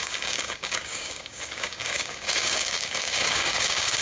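Thin plastic mailer bag crinkling as it is handled and pulled open, louder in the second half.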